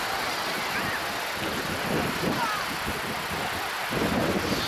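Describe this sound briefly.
Gulls calling.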